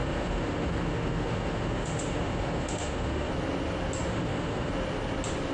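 Computer mouse clicking: about six sharp clicks a second or so apart, some in quick pairs, over a steady background hum and hiss.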